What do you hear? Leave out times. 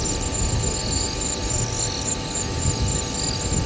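Night insects calling.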